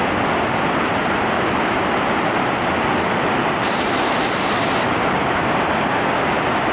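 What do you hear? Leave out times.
Waterfall pouring down a rock face into a plunge pool: a steady, unbroken rush of falling water.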